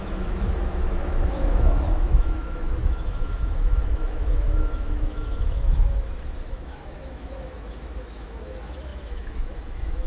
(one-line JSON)
{"title": "Trabia PA, Italia [hatoriyumi] - Treno Minuetto in transito ad alta velocità", "date": "2012-05-04 16:00:00", "description": "Stazione di Trabia. Treno in transito ad alta velocità.", "latitude": "38.00", "longitude": "13.66", "altitude": "19", "timezone": "Europe/Rome"}